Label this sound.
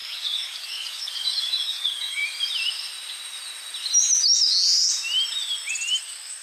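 birds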